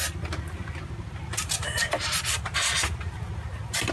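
Marker pen tracing along the edge of a carved foam block on a foam board: a series of short, scratchy rubbing strokes, a few of them close together in the second half.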